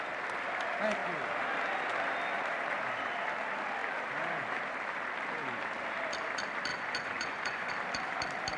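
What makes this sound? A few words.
applause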